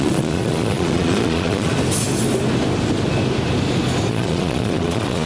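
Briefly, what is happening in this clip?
BNSF freight train of enclosed autorack cars rolling past: a steady rumble of steel wheels on rail.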